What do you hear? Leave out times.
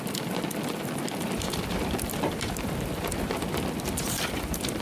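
Steady rain pattering with a log fire crackling in scattered sharp pops.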